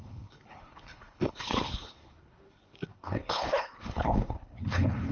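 A boxer dog play-fighting with a hand, giving several short, rough huffs and growls.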